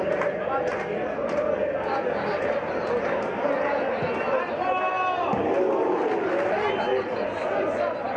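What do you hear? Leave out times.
Excited Spanish-language football commentary by a man, filling the whole stretch.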